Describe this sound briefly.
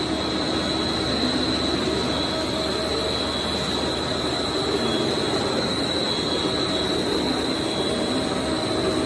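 Plastic pelletizing line running: a steady mechanical din with a high, steady whine over it.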